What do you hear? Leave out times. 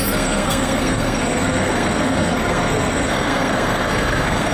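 Diesel buses running in town traffic.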